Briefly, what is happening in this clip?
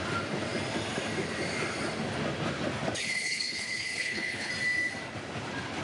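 Steel wheels of Norfolk Southern coal hopper cars rolling steadily over the rail with a continuous rumble and clatter.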